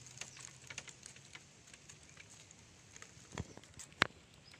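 Dry bamboo leaves crackling and rustling under hands working through leaf litter, a run of small irregular clicks with one sharp click just past four seconds.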